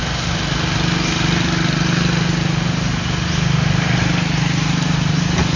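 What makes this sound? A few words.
vehicle engine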